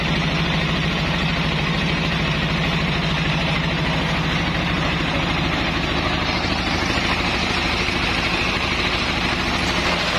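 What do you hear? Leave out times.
Belt-driven grass chopper running at speed, powered by a stationary engine, shredding long grass stalks fed in by hand.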